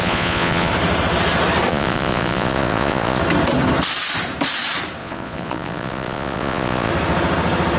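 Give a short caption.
Semi-automatic PET bottle blowing machine running with a steady hum, broken by loud hisses of compressed air from its blow-and-exhaust cycle.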